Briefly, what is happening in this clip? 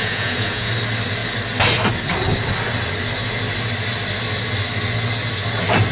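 Steam locomotive No. 40, a 2-6-2, standing with steam hissing steadily.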